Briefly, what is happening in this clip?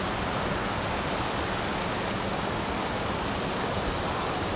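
A steady, even hiss, with a few faint high chirps over it.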